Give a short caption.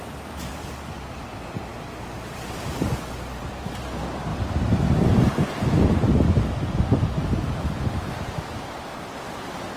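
Small sea waves washing onto a sandy beach, with wind rumbling on the microphone.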